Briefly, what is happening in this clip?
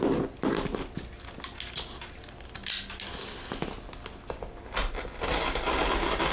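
Fingernails tapping and scratching on a corrugated cardboard shipping box, with packing tape being slit and peeled by a small cutter so that the tape crackles and tears.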